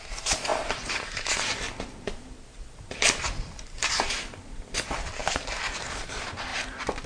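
Pages of a thick paperback book being turned by hand: a string of soft, irregularly spaced paper rustles.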